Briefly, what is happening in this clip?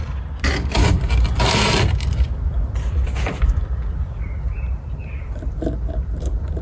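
Old electric hand mixer running.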